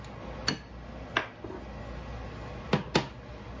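Four sharp clinks of a utensil knocked against a ceramic bowl while flour is added to it: two spaced about a second in, then a quick pair near the end, over a steady low hum.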